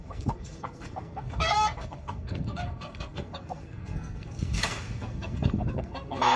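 Domestic chickens clucking, with a short call about two seconds in and a louder squawk near the end.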